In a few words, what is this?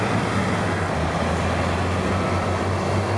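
scraper engine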